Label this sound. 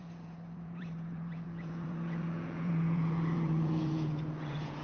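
pickup truck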